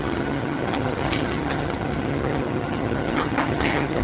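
Battery-operated tin toy robots running together, a steady whirring and rattling of their motors and tin bodies, with a few sharp clicks near the end.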